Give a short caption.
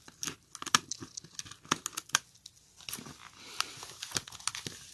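Small screwdriver backing the tiny screws out of the plastic back of an HP 10s calculator, with the plastic case being handled: a string of irregular light clicks and scrapes.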